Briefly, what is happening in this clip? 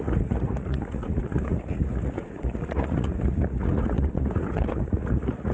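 Mountain bike descending a dirt singletrack, heard from the rider's own camera: wind buffeting the microphone over the tyres rolling on the trail, with many quick clicks and knocks as the bike rattles over bumps.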